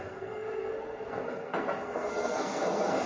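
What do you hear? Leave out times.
Keikyu 600 series electric train running.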